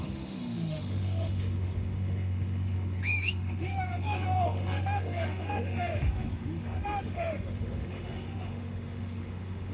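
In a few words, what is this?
engine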